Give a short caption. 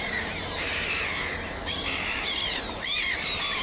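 Mallard ducklings peeping.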